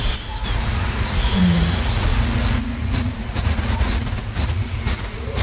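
A slow deep breath, drawn in with a soft hiss at the start, over a steady high chirring of insects and a low steady rumble.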